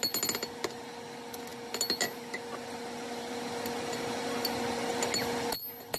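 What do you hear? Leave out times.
A hand hammer striking red-hot 4140 steel on an anvil while a hammer head is forged. The blows come irregularly, each a sharp metallic clink with a high ring, over a steady low hum.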